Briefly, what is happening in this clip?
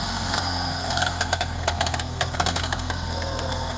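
Off-road SUV's engine running steadily while the vehicle sits bogged in deep mud.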